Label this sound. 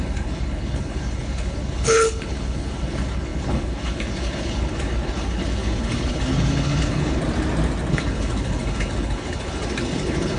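diesel locomotive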